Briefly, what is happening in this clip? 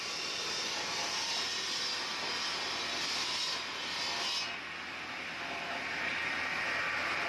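Bench-mounted stone saw running and cutting marble, a steady hissing grind.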